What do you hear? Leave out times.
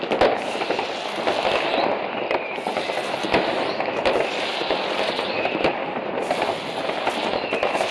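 Many fireworks and firecrackers going off at once all over a town.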